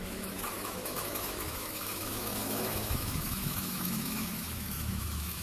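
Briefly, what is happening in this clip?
Battery-operated wheeled plastic bug toy running.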